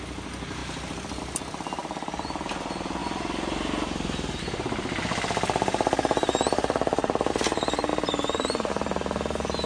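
Tractor engine running with a fast, even pulsing. It grows louder about halfway through, then eases slightly.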